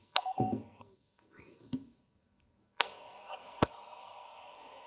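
Baofeng handheld radio: a click and a short beep as transmission ends, a few handling knocks, then about three seconds in another click and a faint steady hiss from its speaker as the squelch opens on an incoming signal.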